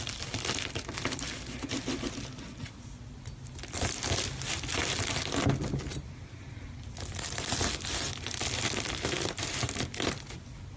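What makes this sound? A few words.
slime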